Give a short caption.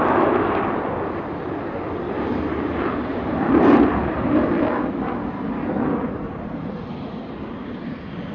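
Dassault Rafale B fighter's twin turbofan engines heard from the ground during a display.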